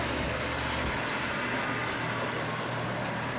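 Steady street traffic noise, with a low vehicle rumble that fades out about a second in.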